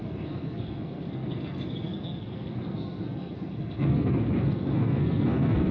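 A small tugboat's engine running steadily, becoming clearly louder about three and a half seconds in.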